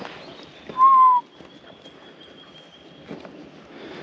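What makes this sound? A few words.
whistle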